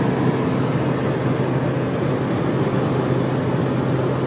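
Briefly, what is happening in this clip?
Road traffic noise with engines running steadily.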